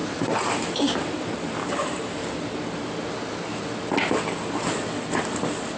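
Puzzle pieces knocking and clicking against the puzzle board as a toddler handles them: a few separate taps, the loudest about three and a half seconds in.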